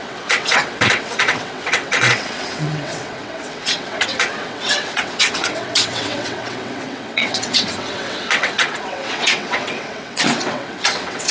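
Irregular light clicks and taps of a small screwdriver working the bottom case screws of a MacBook Air, metal on metal against the aluminium case, with handling knocks as the laptop is turned over.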